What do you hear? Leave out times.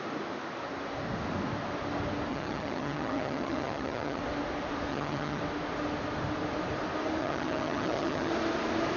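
EU07 electric locomotive hauling a passenger train.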